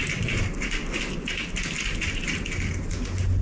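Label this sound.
fabric rustling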